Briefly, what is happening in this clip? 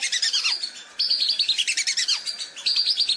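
Whistling ducks (belibis) calling as a flock, many high whistles and chirps crowding over one another.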